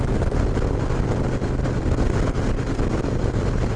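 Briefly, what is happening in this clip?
Harley-Davidson Low Rider S's 114 cubic-inch V-twin engine running steadily at cruising speed, heard from the rider's seat with wind rushing over the microphone.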